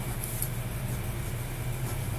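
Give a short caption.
Steady low machine hum, unchanging throughout.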